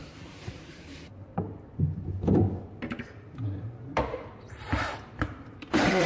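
Several sharp, separate knocks and clacks of kitchenware being handled around an electric blender, then a short half-second run of the blender motor near the end.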